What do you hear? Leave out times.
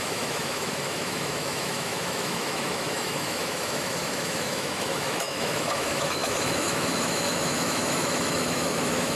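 Several go-kart engines idling together in a steady, dense drone.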